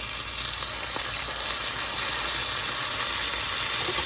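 Beef steak sizzling steadily in hot oil in a cast-iron skillet, with garlic cloves and thyme frying alongside, just after being turned over on a low-to-medium flame.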